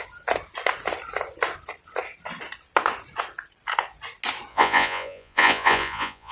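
Screwdriver driving screws into the end cap of an air-pressure horn's small vacuum motor, held in the hand: a string of quick, irregular clicks and scrapes, several a second, louder about four to five and a half seconds in.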